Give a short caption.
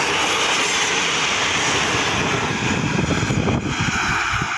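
Thai Railway Sprinter diesel multiple unit (set 2505) approaching and passing close at speed.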